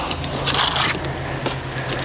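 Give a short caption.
Scattered small crackles and clicks of handling and rustling over a faint low hum.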